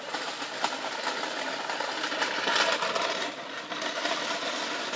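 Ride-on toy tractors with plastic wheels rattling and clattering over dry dirt and leaves as they race past, loudest about three seconds in.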